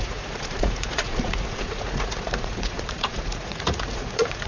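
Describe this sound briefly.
Vehicle driving on a rain-wet highway: steady loud road and engine noise.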